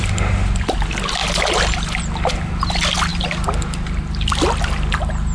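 A hooked carp splashing and thrashing at the water's surface while being played on light spinning tackle, several short splashes over a few seconds.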